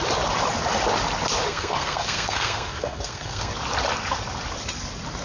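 Water buffaloes wading through shallow river water, the water sloshing and splashing around their legs and bodies, with scattered short splashes over a steady watery background.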